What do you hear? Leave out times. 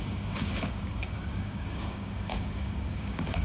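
A dog quietly chewing a braided rope toy, with a few sharp clicks of teeth on the rope.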